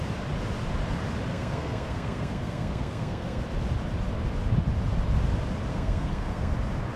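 Ocean surf breaking and washing up the beach, a steady rushing hiss, with wind buffeting the microphone in low rumbling gusts that swell about four and a half seconds in.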